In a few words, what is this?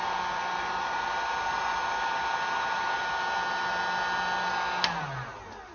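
heat gun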